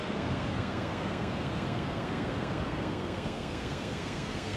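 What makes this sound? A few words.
waterfall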